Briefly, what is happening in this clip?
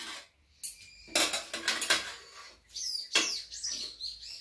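Metal spoons and chopsticks clinking and scraping against stainless steel bowls and a large metal tray during a meal, in irregular sharp clatters.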